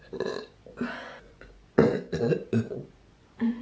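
A woman retching and burping from hangover nausea: several short, rough gagging heaves in a row.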